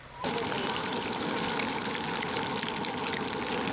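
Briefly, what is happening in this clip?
Chicken lollipops deep-frying in a black kadai of hot oil.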